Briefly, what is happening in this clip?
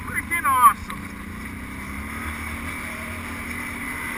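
ATV engine running steadily as the quad climbs a gravel trail at low speed.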